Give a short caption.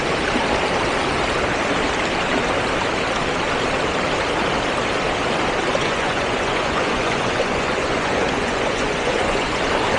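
Shallow, rocky stream rushing and rippling over stones: a steady wash of running water.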